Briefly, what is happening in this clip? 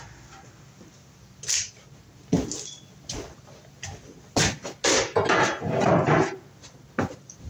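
Irregular clicks, knocks and rattles of hands working with metal-clad (MC) cable and its fittings, in clusters of a few strikes with short rustles between them.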